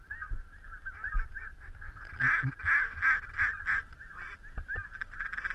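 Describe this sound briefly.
A flock of geese honking.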